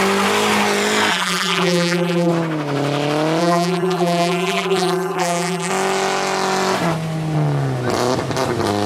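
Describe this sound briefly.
Audi A4 estate doing a burnout: the engine is held at high revs.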